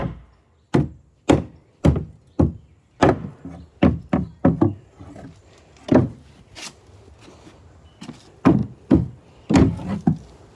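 Hammer blows on a new pine stair tread, a string of sharp wooden knocks about two a second with a couple of short pauses, as the board is knocked into place on the step.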